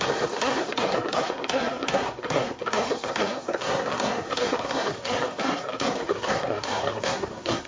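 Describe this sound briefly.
Mechanical power hammer pounding a red-hot steel knife blank.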